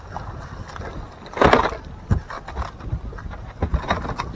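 Wind buffeting the microphone while a hooked bass is fought and lifted aboard a boat: one loud, brief rushing burst about one and a half seconds in, then a handful of sharp knocks.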